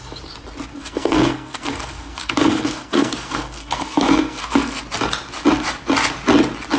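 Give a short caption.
Ice being crunched between the teeth: hard ice cubes and crushed ice chewed in a rapid, steady run of sharp crunches.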